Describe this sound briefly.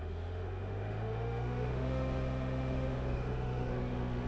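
Boom PYT Revolution 50cc scooter engine pulling away from a stop.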